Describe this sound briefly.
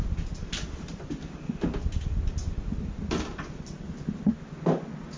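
Scattered knocks and clicks from a wooden medicine cabinet being handled, its hinged mirror doors opened.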